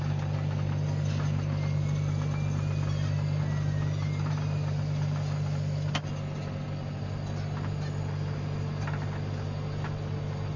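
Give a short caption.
Farm tractor's diesel engine running steadily under way, heard from inside the cab.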